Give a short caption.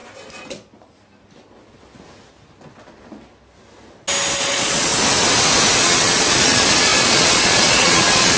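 A power tool grinding or cutting steel at a workbench.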